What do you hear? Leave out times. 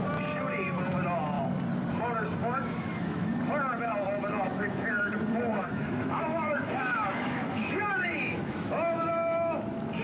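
Late model stock car engines running at a steady low pitch on the track.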